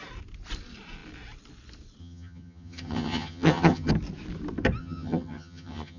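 Knocks and thumps of rod and gear being handled against the plastic hull of a fishing kayak, with rustling as the angler shifts about. The knocks are loudest about three to four seconds in.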